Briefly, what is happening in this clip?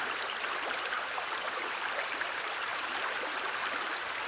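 Steady even hiss of background noise, with a few faint scattered ticks.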